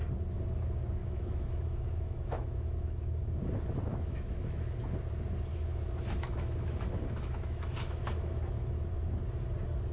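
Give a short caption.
The party fishing boat's engine running steadily, a low rumble with a constant hum over it. Scattered sharp clicks and knocks come through now and then.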